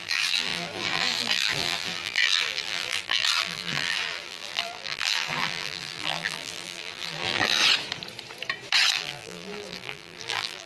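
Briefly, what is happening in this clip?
Yogurt-and-spice-marinated chicken pieces being mixed with freshly added cooking oil in a metal tray: wet squelching strokes in an irregular rhythm, with a few sharp clicks.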